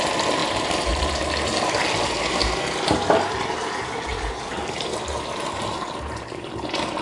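Very hot water poured into freshly made molten caramel in a glass bowl, the mixture boiling up hard and sputtering: a steady rushing, bubbling hiss that slowly eases.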